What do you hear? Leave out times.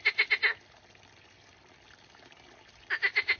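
A water frog calling from the pond.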